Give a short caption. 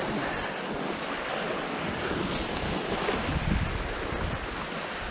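Wind buffeting the microphone over small waves breaking and washing on a shingle beach.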